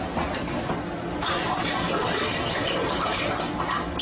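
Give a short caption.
A dog squatting on a toilet seat, urinating into the bowl.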